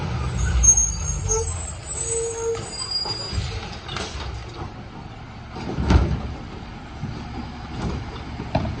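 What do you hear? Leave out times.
Automated side-loader garbage truck at work: diesel engine running and the hydraulic lift arm working as a cart is emptied.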